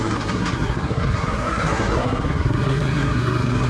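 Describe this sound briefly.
Yamaha R15's single-cylinder engine pulling away from a standstill and accelerating up through the gears.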